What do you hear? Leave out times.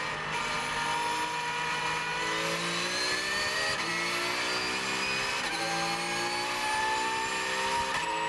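Porsche 911 GT3 Cup (991) flat-six race engine heard from inside the cockpit, pulling hard on full throttle.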